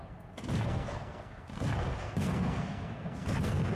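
Aerial firework shells bursting, four loud bangs in about three seconds, each rolling on in a long rumbling echo.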